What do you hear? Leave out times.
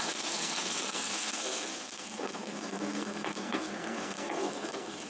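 Sliced onions and green chillies sizzling in hot oil in a clay kadai while a spatula stirs and scrapes through them.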